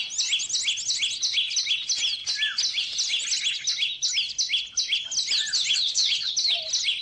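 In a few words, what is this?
songbird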